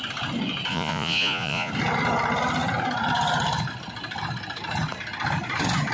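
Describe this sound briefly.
Diesel farm tractor engines running under load while pulling trailers over a dirt track, the engine note rising and falling as the tractors drive.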